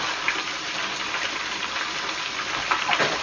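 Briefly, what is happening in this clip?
Whiting fillets deep-frying in hot oil: a steady sizzling hiss with small scattered crackles.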